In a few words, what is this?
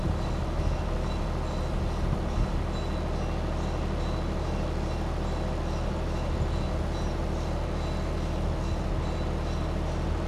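tractor engine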